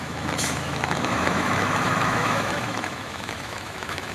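Rain hissing on a wet street while a motor vehicle passes. Its engine and tyre noise swells about a second in and fades after about three seconds.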